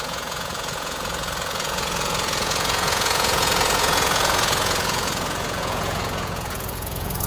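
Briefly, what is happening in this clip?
Toyota Dyna truck's S05C four-cylinder diesel engine idling with a steady knocking clatter.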